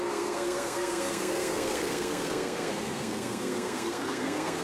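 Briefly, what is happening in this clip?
A pack of winged dirt-track sprint cars racing, several engines running at once, loud and steady, their pitches wavering up and down against each other.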